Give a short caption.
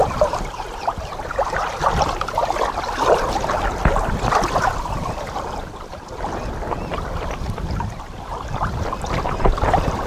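Choppy lake water lapping and splashing in small waves, with a few sharper splashes, over a low rumble of wind on the microphone.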